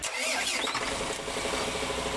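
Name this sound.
truck engine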